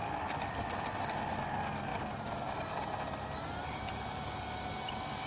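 Electric motor and propeller of a ParkZone VisionAire RC plane running on the ground while it taxis, a steady whine whose pitch rises about three and a half seconds in as the throttle is opened.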